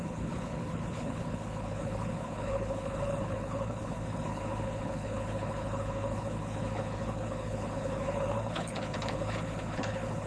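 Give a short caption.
Diesel engines of a Swaraj 744 FE three-cylinder tractor and a JCB backhoe loader running steadily side by side.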